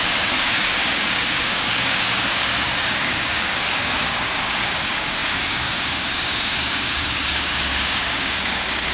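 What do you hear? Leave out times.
Steady hiss of sleet falling, with traffic running on the wet street below.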